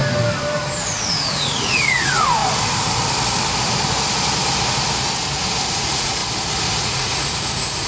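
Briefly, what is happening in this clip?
A 5,800 lb modified pulling tractor running under full load on a pull, with a loud engine rumble and a high whine.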